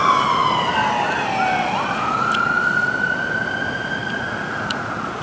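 Police car siren wailing: its pitch slides slowly down, sweeps back up and holds, growing steadily fainter.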